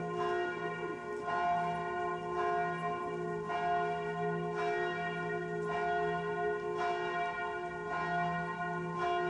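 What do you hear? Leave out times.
Church bells pealing.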